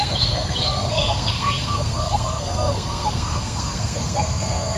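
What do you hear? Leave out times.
Outdoor ambience of birds calling.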